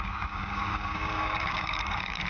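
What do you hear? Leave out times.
Racing kart engine running at full race pace, its revs climbing and falling again and again as the kart laps the track.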